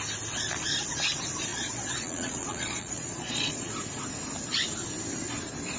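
A loud, steady, high-pitched hiss runs on without change, with scattered short chirps over it.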